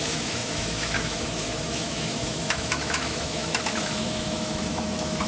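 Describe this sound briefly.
Ground chicken sizzling in a hot skillet with olive oil, butter, onion and bell pepper, stirred with metal tongs that click against the pan now and then.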